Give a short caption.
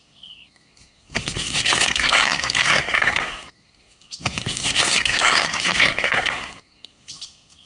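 Yellow slime squeezed and stretched by hand.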